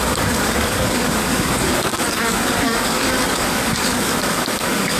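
Flies buzzing around a fresh carcass, faint and continuous, with a few sharp clicks scattered through.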